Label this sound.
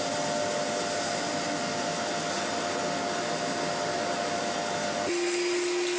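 vacuum cleaner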